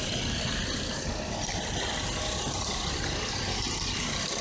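Steady outdoor rumble of wind on the microphone mixed with parking-lot traffic, with a few faint clicks.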